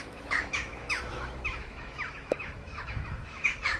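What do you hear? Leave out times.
Songbirds singing.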